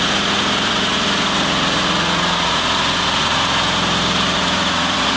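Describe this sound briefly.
Diesel engine of a portable horizontal band sawmill running steadily while its band blade cuts along a log. The engine note shifts briefly a few times.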